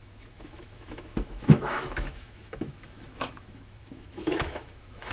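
Plastic vacuum-cleaner housing being handled and opened up: scattered clicks and knocks of hard plastic, the loudest about one and a half seconds in.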